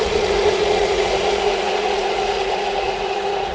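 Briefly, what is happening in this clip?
Traxxas M41 radio-controlled speed boat's brushless electric motor running at part throttle on a 4S battery: a steady whine that grows fainter as the boat pulls away across the water.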